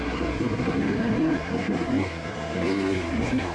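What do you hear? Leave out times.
Yamaha YZ250 single-cylinder two-stroke dirt bike engine revving up and down while riding a trail. Its pitch rises several times as the throttle opens and falls back between.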